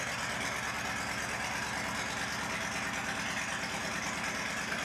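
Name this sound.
motorcycle engine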